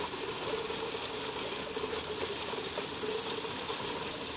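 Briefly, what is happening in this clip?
Tube ice machine running during its ice harvest: a steady mechanical hum from its Bitzer piston compressor and air-cooled condenser fans, over a continuous clatter of 22 mm ice tubes sliding out of the stainless discharge chute into a plastic basin.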